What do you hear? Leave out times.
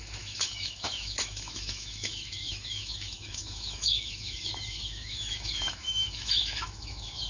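Small birds chirping over a steady low hum and water trickling in an irrigation ditch, with a few short sharp snaps and clicks as wet laundry is handled and hung.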